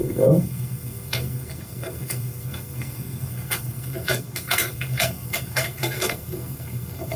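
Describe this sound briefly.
Sparse light clicks and taps of heat press hardware being handled as the mug press attachment is connected to the press's control box, over a low steady hum.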